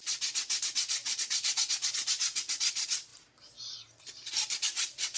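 Sandpaper scrubbed quickly back and forth over the rough outside of a coconut shell, about five or six strokes a second, smoothing the shell. The scrubbing pauses briefly about three seconds in, then starts again.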